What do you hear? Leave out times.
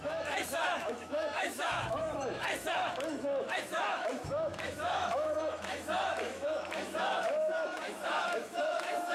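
Mikoshi bearers chanting together as they carry the portable shrine, many voices shouting short calls in a steady rhythm.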